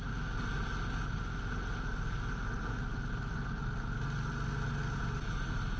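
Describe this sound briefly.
Motorcycle engine running steadily while riding at an even cruising speed, with a constant rush of wind and road noise.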